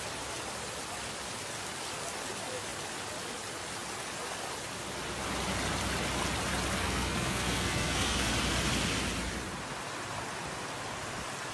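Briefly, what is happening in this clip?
Rushing flash-flood water in a rocky mountain wadi: a steady, even noise of muddy torrent pouring over stones. Its level steps up and down abruptly several times.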